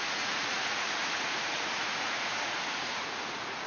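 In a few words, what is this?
river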